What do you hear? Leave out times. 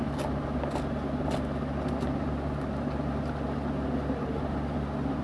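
Thin paper tear-off strip being pulled away by hand along the perforated edge of a mailer, giving short, sharp, irregular clicks and ticks, over a steady low background rumble and hum.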